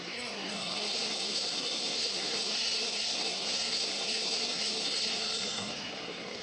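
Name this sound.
lathe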